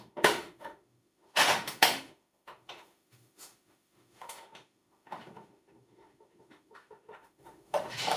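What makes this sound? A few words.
tool handling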